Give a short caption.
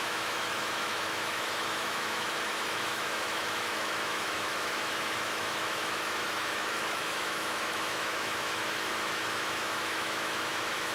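Briggs & Stratton single-cylinder lawn mower engine running steadily at one speed while its cylinder head, tapped with a check valve, pumps compressed air through a hose into a bicycle tire.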